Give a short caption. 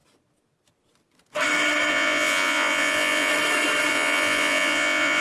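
Bench drill press running a Forstner bit into a wooden bench slat, boring a recess for a bolt head.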